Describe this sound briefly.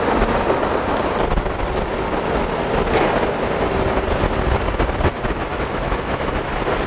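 Diesel engines of a Kobelco crawler excavator and a Scania dump truck running steadily under load while soil is loaded.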